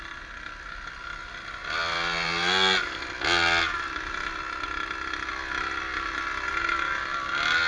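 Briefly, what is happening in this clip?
Mini cross dirt bike's small engine being ridden, revving up and dropping back over and over, its pitch rising with each burst of throttle.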